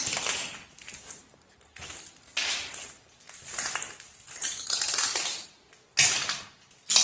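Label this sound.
footsteps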